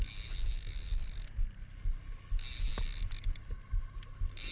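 Line-counter trolling reel cranked fast in three spurts of whirring and ratcheting, as a hooked fish is reeled in: a long first spurt, a short one midway, and another starting near the end.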